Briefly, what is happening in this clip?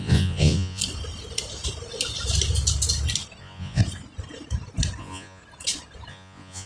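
Irregular light clicks and small knocks of a car alternator's carbon brush holder and housing being handled and fitted by hand.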